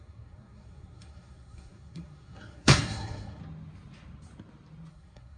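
The steel oven door of a Vulcan commercial gas range slammed shut about halfway through: one loud metallic bang that rings away over about a second, with a smaller knock just before it.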